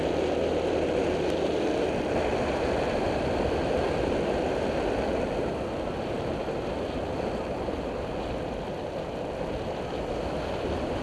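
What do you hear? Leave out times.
Steady wind rush over the microphone of a moving Taotao CY150 scooter at road speed, with the scooter's engine running low underneath.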